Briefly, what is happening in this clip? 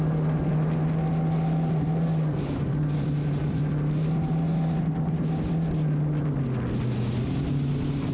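Mercury Racing 300R outboard running hard on a speedboat at around 40 mph.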